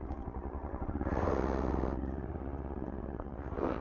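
Bajaj Pulsar 200NS single-cylinder engine running at idle, with a brief hiss about a second in and a rise in engine pitch near the end as the bike pulls away.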